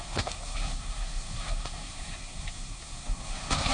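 Light handling noise as a fitted baseball cap is turned over in the hands, with one sharp click under half a second in and a few faint ticks, over a low steady hum.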